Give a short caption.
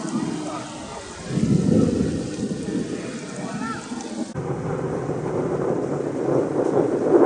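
Small boat's motor running steadily as the boat moves along, with wind on the microphone.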